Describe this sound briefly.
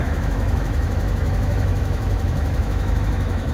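Small boat's engine running steadily at low cruising speed, with most of the sound in a low rumble.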